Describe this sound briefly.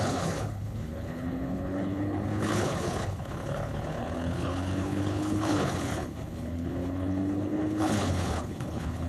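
Bandit Intimidator 12XP wood chipper with a 120 hp Cat diesel engine chipping a pine log.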